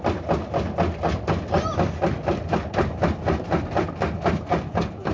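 Front-loading washing machine with its casing removed, running with a fast, regular knocking, about four knocks a second, that fades near the end. It is the fault of a washer that goes wrong at low drum speed.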